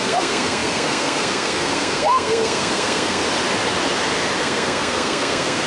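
Small forest waterfall and stream rushing steadily, with a brief short call rising in pitch about two and a half seconds in.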